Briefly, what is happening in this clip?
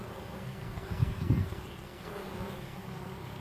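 Honeybees buzzing faintly and steadily as they forage on flowering lavender.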